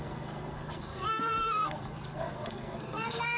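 Two drawn-out pitched calls, each well under a second, about two seconds apart, over a faint steady low hum.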